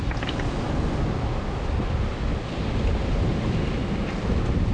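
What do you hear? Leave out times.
Strong wind buffeting the microphone over the wash of surf on a rocky shore.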